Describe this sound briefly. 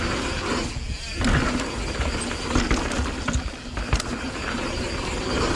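Mountain bike descending a rough dirt and gravel trail: tyres running over loose stones, the chain and frame rattling over bumps, and the rear freehub clicking as the rider coasts.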